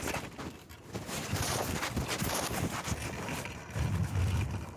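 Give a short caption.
Clothing rubbing and bumping against a phone's microphone inside a pocket: irregular scraping rustles and knocks as the wearer moves.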